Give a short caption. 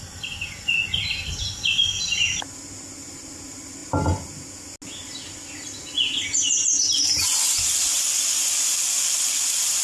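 Minced meat sizzling in a frying pan as it is stirred and broken up with a wooden spatula.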